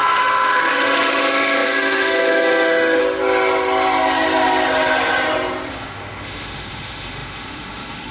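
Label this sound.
train horn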